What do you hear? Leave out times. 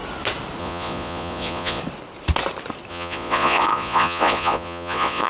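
Wooden mallet striking the back of a hatchet, driving it through firewood to split off thin boards.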